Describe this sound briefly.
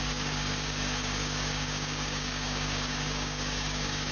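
Steady, unchanging hiss with a constant low electrical hum beneath it, as from a recorder's noise floor or a running air conditioner or fan in the room.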